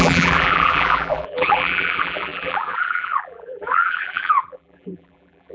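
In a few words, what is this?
child scream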